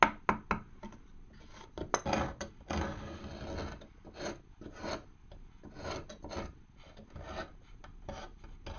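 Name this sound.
carving gouge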